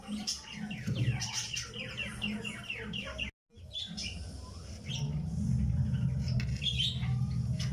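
Birds chirping, with a fast run of short repeated chirps about a second in and scattered calls later, over a low steady hum. The sound cuts out completely for a moment about three and a half seconds in.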